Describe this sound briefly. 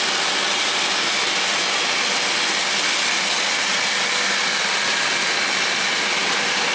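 Roasted peanut skin peeling machine running steadily, a dense, even mechanical whir with peanuts pouring through it.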